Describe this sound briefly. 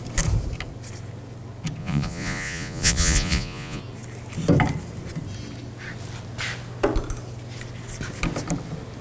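Hand driver backing small T15 Torx screws out of a plastic tailgate handle bezel, with light scraping and scattered clicks of metal on plastic.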